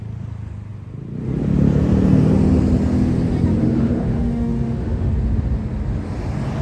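City street traffic: a motor vehicle's engine running close by, growing much louder about a second in and staying loud.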